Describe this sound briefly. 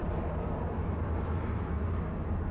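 Boeing 737-800's CFM56-7B jet engines at taxi power: a steady jet whine and rush over a low rumble.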